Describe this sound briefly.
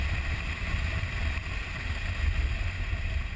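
Toyota Tacoma pickup driving fast along a dirt trail: heavy wind buffeting on the outside-mounted microphone over steady road and engine noise.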